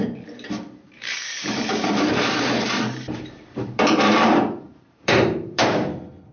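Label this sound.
drill and hammer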